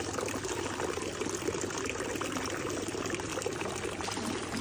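Water running steadily from a stone fountain's metal spout, pouring into a plastic cycling water bottle and splashing into the stone trough below.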